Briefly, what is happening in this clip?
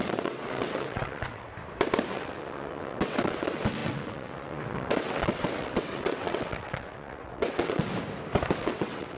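Aerial firework shells fired from mortars, bursting in a rapid, unbroken barrage.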